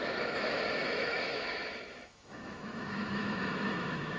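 A woman's deep yoga breathing, picked up close on a clip-on microphone: two long breaths of about two seconds each, with a short pause between them.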